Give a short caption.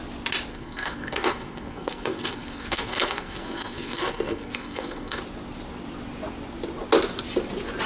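Irregular plastic clicks, taps and scraping as a rolled 35 mm filmstrip is handled and pushed into the film slot of a filmstrip viewer, with a faint steady hum underneath.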